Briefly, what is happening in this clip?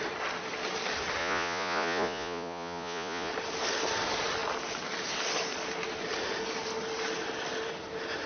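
Wind buffeting the microphone in gusts, with reeds and bushes rustling. A steady low hum runs underneath.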